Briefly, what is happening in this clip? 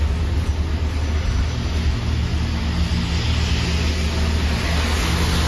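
Steady low wind rumble on the microphone in a snowstorm.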